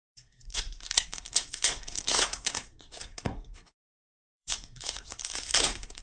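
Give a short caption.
Foil-wrapped trading card packs being handled and torn open, crinkling and crackling in irregular bursts separated by spells of dead silence.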